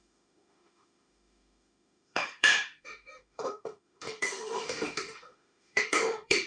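A metal slotted skimmer scraping and clinking against a metal cooking pot as chicken pieces and chopped tomatoes are stirred. It comes as a run of scrapes and clatters starting about two seconds in.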